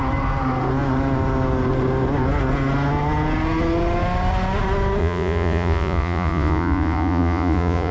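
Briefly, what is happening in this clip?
Go-kart engine heard onboard while lapping a kart track. Its pitch climbs as the driver accelerates and drops back as he slows for corners, again and again through the lap.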